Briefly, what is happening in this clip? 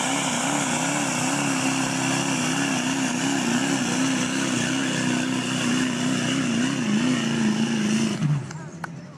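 Chevrolet diesel pickup at full throttle pulling a sled in a truck pull. The engine revs up at the launch and runs loud.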